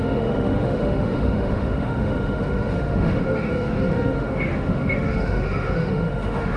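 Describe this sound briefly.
Tram running on street track, heard from inside the driver's cab: a steady rumble of wheels on rail with a constant whine from the drive.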